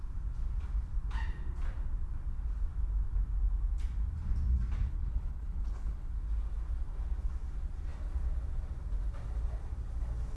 Rivierenbuurt-Zuid, The Hague, The Netherlands - tunnel
rocording in the middle of tunnel